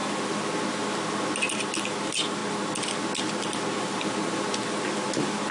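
Light metallic clicks and ticks of a small screwdriver on a screw and nut in a perforated metal construction-toy strip as the screw is tightened, a few scattered clicks, most in the first half, over a faint steady hum.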